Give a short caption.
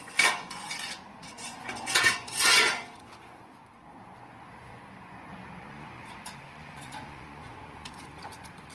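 Irregular clatter and knocks of loose bamboo poles and scrap wood shifting and striking each other as two dogs step and nose through them.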